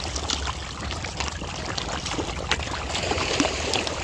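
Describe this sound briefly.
Water splashing and churning as a crowd of fish thrashes at the pond surface among floating feed.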